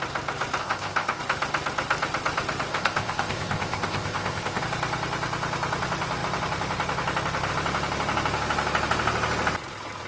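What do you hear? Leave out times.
Tractor engine running steadily with a rhythmic chugging knock.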